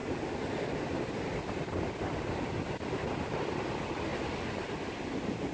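Steady rush of surf breaking and washing up a sandy beach, with wind buffeting the microphone.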